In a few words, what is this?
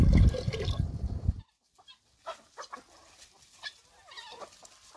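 rooster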